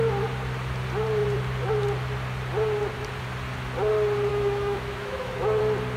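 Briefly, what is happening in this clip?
Barred owl hooting: six hoots with upward-bending starts, the fifth drawn out longer, in the rhythm of its 'who-cooks-for-you' call. A steady low hum runs underneath.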